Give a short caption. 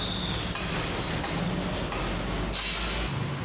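Loud road traffic with a heavy truck passing close, a low engine drone under a rushing noise.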